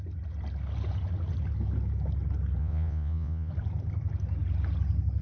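Steady low rumble out on open lake water, with wind buffeting the microphone.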